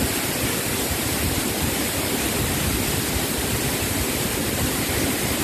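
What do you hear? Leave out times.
Waterfall pouring down a steep rock face: a steady, loud rush of falling water.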